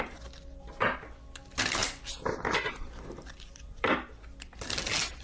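A deck of oracle cards being shuffled by hand: about five short rustling swishes, roughly a second apart.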